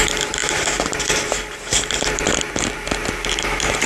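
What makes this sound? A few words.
handling noise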